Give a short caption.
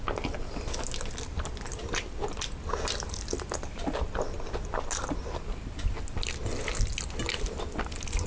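A person chewing and biting food eaten by hand: wet mouth and lip noises and many quick, irregular clicks.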